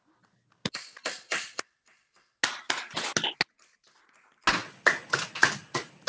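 Hand clapping from a few people, heard through a video call, in short scattered bursts that become a steadier run of claps about halfway through.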